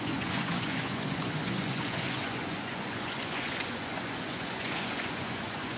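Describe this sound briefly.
Homemade ram pump running in a creek: a steady splash of water spilling from its weighted waste check valve.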